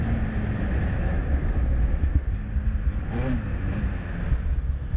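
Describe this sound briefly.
Motocross bike engine heard from on board during a race, revving up in pitch again and again and dropping back as it pulls through the gears and comes off the throttle, over a steady low rumble.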